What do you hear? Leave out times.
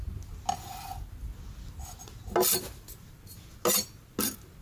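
Cleaver working ginger on a wooden cutting board.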